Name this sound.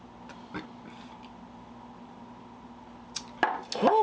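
human voice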